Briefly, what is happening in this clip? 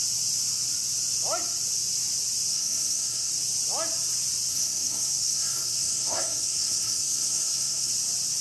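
Steady high-pitched chorus of summer cicadas.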